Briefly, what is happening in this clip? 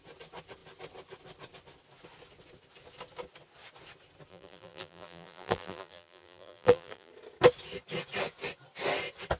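Wooden blocks and pine strips clacking and knocking against steel rectangular-tube bars as they are laid into a homemade bar clamp and its wooden jaws are fitted, with scraping and sliding between the sharp knocks.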